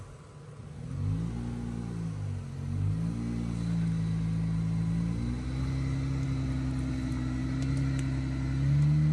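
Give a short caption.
Jeep Wrangler's engine revving up and down again and again as it crawls over a rough woodland trail.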